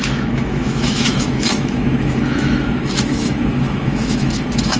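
Pokémon trading cards handled by hand: scattered light clicks and rustles of card stock, over a steady low hum.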